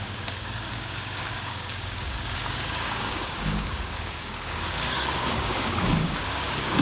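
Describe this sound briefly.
Jeep Wrangler engine running at low speed as it crawls through mud and over a rough forest trail.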